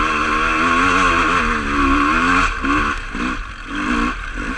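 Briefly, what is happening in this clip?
Two-stroke dirt bike engine, a GasGas 300, revving up and down with the throttle on a muddy rutted trail, with the chassis clattering over the bumps.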